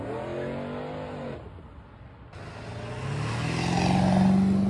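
Ford F-250 pickup's engine accelerating past up close, its note rising and loudest about four seconds in. Before it, another vehicle's engine revs up and fades over the first couple of seconds.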